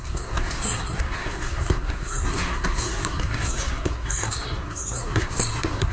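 Metal crochet hook working cotton thread through tight stitches: small irregular clicks and scratchy rustling, over a low steady hum.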